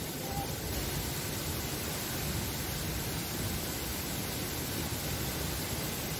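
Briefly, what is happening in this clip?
Two tall waterfalls pouring down into a shallow pool: a steady, even rush of falling water.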